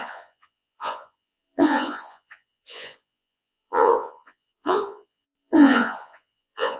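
A woman breathing hard from exertion in time with her exercise reps, about one loud breath a second. Many of the exhales are voiced, falling in pitch like short sighs or grunts.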